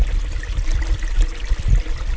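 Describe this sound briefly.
Spring water pouring over a small chute into a shallow pool: a steady splashing trickle.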